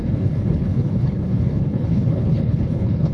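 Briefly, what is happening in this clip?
Steady cabin noise inside an Airbus airliner shortly after takeoff: the low drone of the jet engines and rushing air, heard from a window seat over the wing, with a faint steady hum.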